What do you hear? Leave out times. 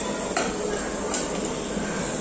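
Metal spoon scraping thick batter out of a bowl.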